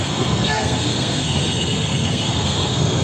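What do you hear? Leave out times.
Dense city road traffic in a jam: a steady wash of idling and creeping engines, with several short horn toots now and then.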